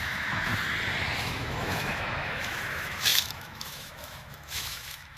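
Footsteps of a person walking along a narrow path beside shrubs, with rustling as they brush the foliage. A sharper brushing rustle comes about three seconds in.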